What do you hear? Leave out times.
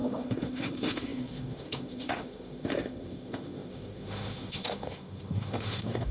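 Cardboard packaging being handled and opened: scattered knocks and taps of box flaps and lids.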